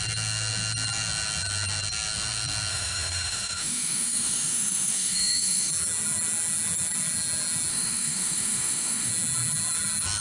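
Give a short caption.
Electric tattoo machine buzzing steadily as the needle works into skin.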